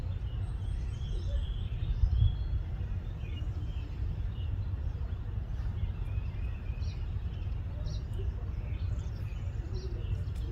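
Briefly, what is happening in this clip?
Birds chirping and singing, many short calls throughout, over a steady low outdoor rumble.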